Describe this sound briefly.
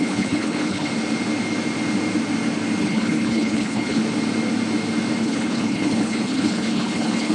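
Inside the cabin of a Boeing 777-300ER taxiing on the ground.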